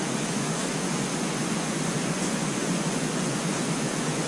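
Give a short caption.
Steady hiss of room tone with no distinct sounds, recorded on a GoPro's built-in microphone.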